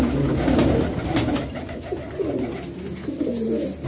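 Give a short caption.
A loft full of Sialkoti pigeons cooing, many birds at once in a continuous, overlapping chorus, with scattered short rustles and knocks.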